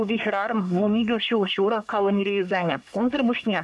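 A woman speaking over a telephone line, her voice thin and narrow as through a phone.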